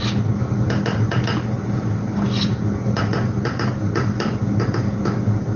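Small metal spoon clicking and tapping against the rim of a plastic jar of powdered dye, with a few soft scrapes as it scoops: about a dozen light ticks, some in quick pairs, over a steady low hum.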